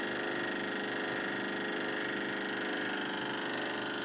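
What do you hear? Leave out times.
Motor-driven power hammer running steadily, hammering a sheet-metal quarter panel as it is fed through.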